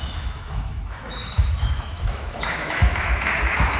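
Table tennis rally: the plastic ball clicks and pings off the bats and table several times, starting with a serve. Low thuds of feet on the hall floor come through, and a murmur of voices in the hall grows louder past the halfway point.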